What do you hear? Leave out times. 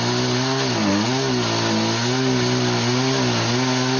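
Handheld chainsaw cutting into a hard maple slab, its pitch dipping over and over as the chain bogs in the wood.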